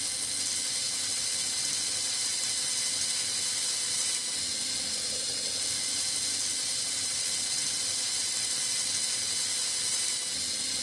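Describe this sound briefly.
Small electric gear motor of a miniature chaff cutter running steadily with a high-pitched whir and hiss.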